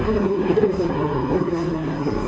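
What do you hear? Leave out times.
Inside a Transbus Trident double-decker bus on the move: the diesel engine and driveline run steadily, with a whine that rises and falls in pitch as the bus speeds up and slows.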